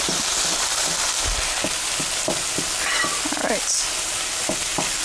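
Diced onions and bell peppers sizzling as they sauté in a skillet, with a utensil tapping and scraping against the pan a dozen or so times.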